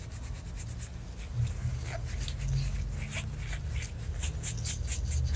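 A small towel rubbed over a toe and toenail by gloved fingers, making a faint run of short scratchy rubbing strokes as loose skin is wiped away after filing.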